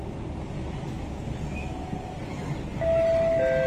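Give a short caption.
Steady running rumble of an SMRT C651 train at speed, heard from inside the car.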